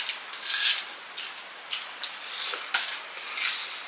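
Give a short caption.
Dishes and cutlery clinking and scraping in quick, irregular taps, as people eat a meal of rice and curry.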